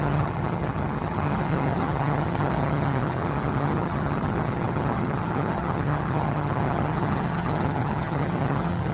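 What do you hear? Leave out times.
Steady city street traffic noise, with cars driving past close by.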